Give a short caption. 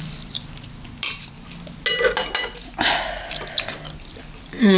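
Close-miked eating sounds: biting and chewing of Korean fried chicken wings.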